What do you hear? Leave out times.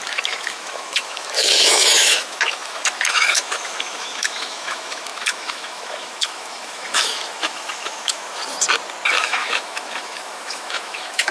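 Close-up eating sounds of gukbap: wet chewing and mouth clicks throughout.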